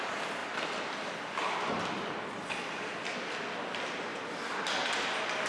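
Ice hockey play in a rink: several sharp thuds and knocks, typical of the puck, sticks and players hitting the boards, over a steady din of arena crowd noise.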